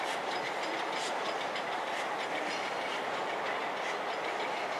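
Steam locomotive LMS Jubilee Class 45699 'Galatea' and its support coach running away along the track. Its wheels click over the rail joints and pointwork about once a second over a steady rush of noise, and the clicks grow weaker in the second half.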